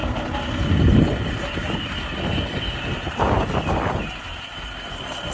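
A truck's engine running, a steady low rumble with a thin, steady high-pitched tone above it; it swells louder about half a second in, and a brief rushing surge comes about three seconds in.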